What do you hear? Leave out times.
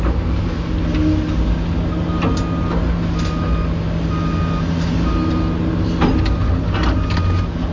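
Excavator's diesel engine running steadily under hydraulic load, heard from inside the cab.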